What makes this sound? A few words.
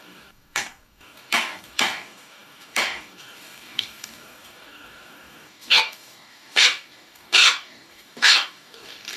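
spoon and plate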